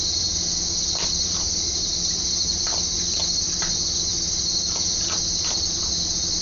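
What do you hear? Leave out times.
A steady chorus of night insects, crickets chirring high and continuously, with faint irregular clicks scattered through it.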